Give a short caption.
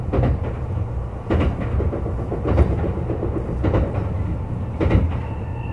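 Running sound of a Kintetsu 21000-series Urban Liner Plus electric express train at speed.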